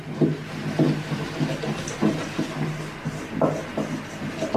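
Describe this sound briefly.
Wire whisk scraping and clicking against a stainless steel mixing bowl in quick, irregular strokes as flour and egg are mixed.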